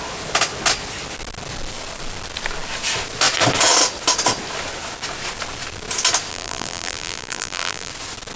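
Handling noise in a wire-barred hamster cage: scattered light clicks and scratchy rattles, with the loudest cluster about three and a half seconds in.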